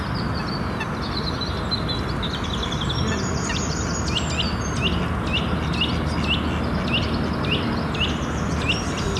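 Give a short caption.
Outdoor ambience of small songbirds chirping and singing over steady background noise.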